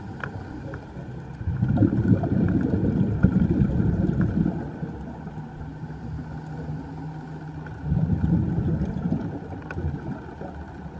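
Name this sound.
scuba bubbles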